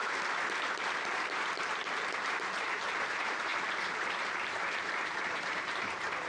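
A large audience applauding, many hands clapping in a dense, steady patter that eases slightly toward the end, with some louder single claps standing out close by.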